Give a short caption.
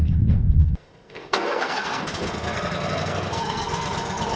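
Engines running: a compact tractor working its front loader to set a log on the sawmill bed.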